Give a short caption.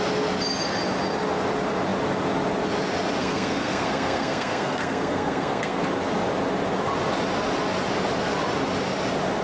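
CNC shaping lathe running as it turns a porcelain insulator blank: a loud, steady mechanical noise with a constant low hum through it.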